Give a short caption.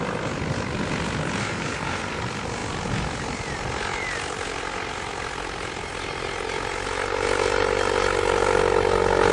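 Electric microlight trike's propeller and motor humming in flight overhead.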